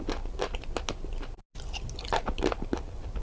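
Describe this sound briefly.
Close-up chewing and biting of crunchy food taken by spoon from a bowl, with many small crunches. The sound cuts out for an instant several times.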